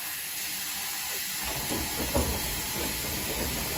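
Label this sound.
washing machine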